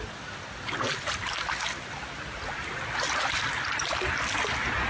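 Water splashing as a hooked bass thrashes at the surface of a shallow river, over the faint wash of the current, with a few scattered clicks. The splashing grows louder about three seconds in.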